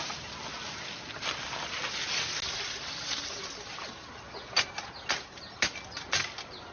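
Bamboo leaves rustling, then a knife chopping into a bamboo shoot at its base: four sharp strokes about half a second apart, with a lighter one near the end.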